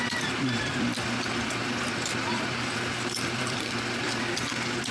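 Crispy fried sweet potato (kamote) chips crunching as they are chewed: irregular sharp crackles, a few a second at times.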